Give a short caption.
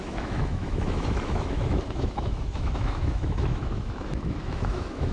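Wind buffeting a GoPro action camera's microphone while riding an e-mountain-bike on a trail, with steady low rumble and occasional clicks and clatter from the bike over the ground.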